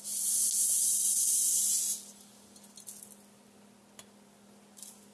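Fine sand pouring from a small model excavator bucket into a plastic measuring cup: a steady hiss lasting about two seconds, with one sharp tick partway through. A few faint taps follow.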